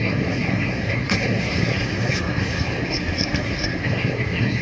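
Outdoor ambience with short high chirps repeating about twice a second over a low steady background rumble, and one sharp click about a second in.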